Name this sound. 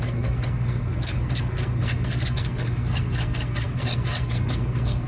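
paintbrush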